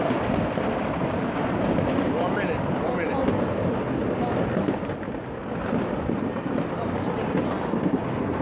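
Many distant fireworks going off at once, merging into a continuous rumble, with a few sharper cracks standing out in the middle and near the end.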